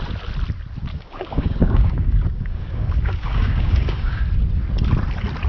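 Canoe paddle stroking through choppy water with splashes, while wind buffets the microphone in a heavy low rumble.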